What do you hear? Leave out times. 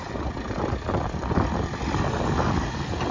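JCB backhoe loader's diesel engine working under load while the front bucket pushes soil.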